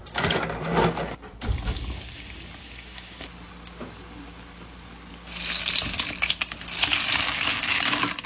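Clam shells rattling and clinking against each other in water, in two busy bursts of a second or so each about five and a half seconds in.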